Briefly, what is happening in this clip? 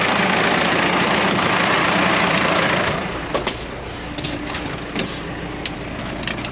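John Deere 6430 tractor running while a trailer is parked and unhitched: a loud stretch of hissing noise.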